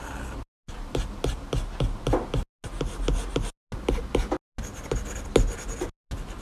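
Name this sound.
stylus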